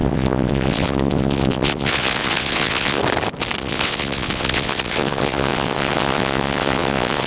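Wind buffeting the microphone of a camera held at the open window of a moving car, over the car's road noise.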